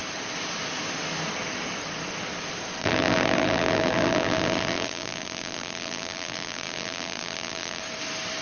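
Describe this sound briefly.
CNC lathe turning a steel chess pawn with carbide inserts.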